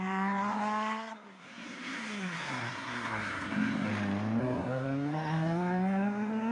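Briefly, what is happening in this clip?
Several rally cars in turn, among them a Simca 1000 and a Renault Clio, accelerating hard past at close range.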